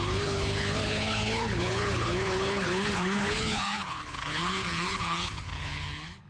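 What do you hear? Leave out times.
Small ATV engines running: a steady drone underneath while another engine revs up and down in quick wavering swells as it rides the trail.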